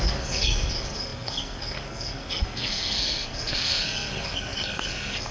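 Small birds calling around a boa constrictor: a short high chirp repeated about three times a second, with a few quick falling chirps, the calls of birds mobbing the snake. A brief low rumble at the start.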